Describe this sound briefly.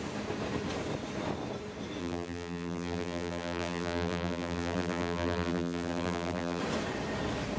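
Freight train's cars, tank cars and covered hoppers, rolling past steadily: a continuous rumble of steel wheels on rail with scattered clicks as the wheels cross the rail joints.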